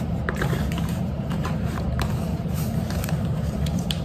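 Small scattered clicks, taps and rustles of Ray-Ban sunglasses being handled and slipped into their soft leather case, over a steady low hum.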